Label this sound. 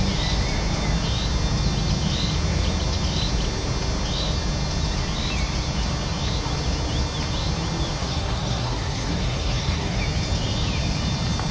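bird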